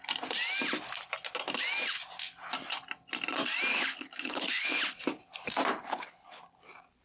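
Cordless electric screwdriver backing four T10 Torx screws out of a plastic headlight projector mount. It makes four short runs, each with a rising whine as the motor spins up, and stops about six and a half seconds in.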